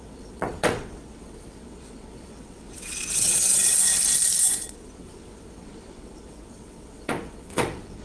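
Pumpkin seeds poured from a small ceramic bowl into a glass mixing bowl: a dry, rattling patter lasting about two seconds. Two light knocks come about half a second in and two more near the end, as the small bowl is picked up and set down.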